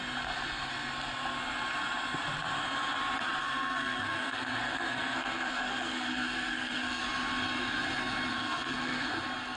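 Steady mechanical drone with hiss, heard underwater through a GoPro dive housing, cutting off right at the end.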